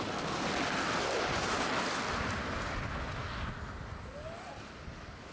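Rushing wind and road noise from a moving vehicle, swelling to its loudest about a second in and then fading away.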